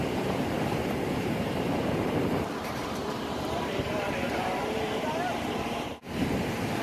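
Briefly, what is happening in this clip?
Jeep driving along a rough mountain dirt road, heard from the open back: steady engine and road noise with wind on the microphone, and faint voices of passengers underneath.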